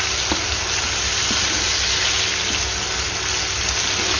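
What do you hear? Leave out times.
Chopped onions and tomatoes sizzling steadily in hot oil in a nonstick pan, stirred with a spatula that makes a few light taps.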